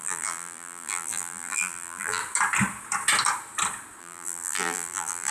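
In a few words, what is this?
gear shift lever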